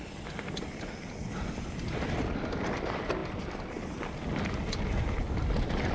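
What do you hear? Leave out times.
Mountain bike rolling fast along a dirt trail: wind rushing over the microphone and tyres running over packed dirt and leaves, with a constant patter of small clicks and rattles from the bike over bumps.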